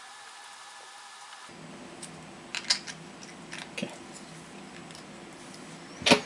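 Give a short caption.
Scattered small clicks and knocks of a TP4056 charger board and a 3D-printed plastic housing being handled and fitted together by hand.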